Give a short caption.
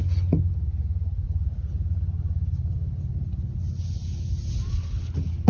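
A knife cutting into a glitter-topped block of soap: a few sharp clicks and a short scraping hiss. A steady low rumble runs underneath.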